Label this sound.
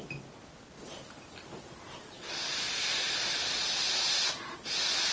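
cutlery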